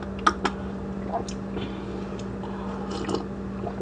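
A person sipping and swallowing a carbonated energy drink from a can, with a few faint mouth clicks, over a steady low hum.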